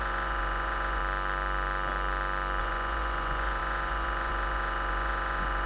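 Steady electrical buzz from a public-address system: a low hum with a brighter buzz above it, unchanging in level and pitch.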